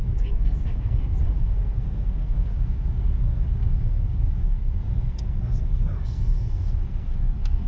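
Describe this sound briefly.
Steady low rumble of a car's engine and tyres on the road, heard from inside the cabin while driving.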